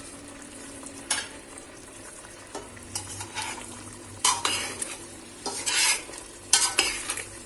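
Metal spoon stirring unripe green figs in hot sugar syrup in a stainless steel pot: a run of short, quiet scrapes and clinks against the pot, over a faint steady hum.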